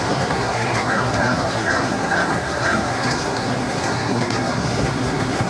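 Steady hiss of light misty rain, with a bird giving five short, clear calls in quick succession, about two a second, starting about a second in.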